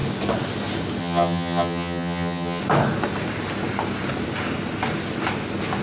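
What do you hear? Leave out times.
A silicone spatula stirring and scraping a thick bread-and-milk mixture as it fries in a nonstick pan, over a faint steady sizzle.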